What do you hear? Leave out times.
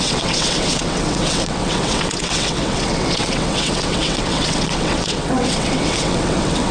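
Small scattered clicks and rustles of nitrile-gloved hands flexing and peeling a silicone mold off set cold process soap embeds, over a low steady room hum.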